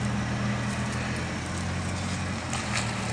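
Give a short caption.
Kia Sportage engine running steadily at low revs while the SUV sits in a muddy water hole, with a few faint clicks and crackles over it.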